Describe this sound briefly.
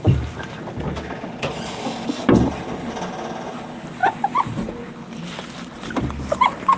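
Pet ferrets play-fighting.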